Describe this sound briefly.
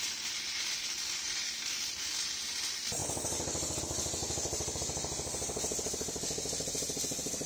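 MIG welding arc running on the steel of a loader bucket.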